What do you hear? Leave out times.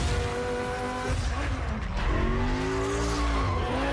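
Car sounds: an engine revving and tyres squealing, the pitch gliding up and falling back, over a heavy low rumble with a couple of sharp knocks.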